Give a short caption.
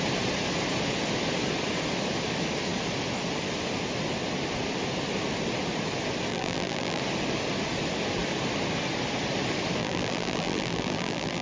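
Steady rush of running water, an even hiss with no break.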